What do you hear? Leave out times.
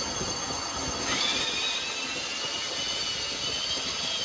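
Metal lathe turning a worn car brake disc to resurface it, running with a steady metal-cutting noise.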